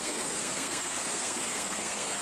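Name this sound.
stream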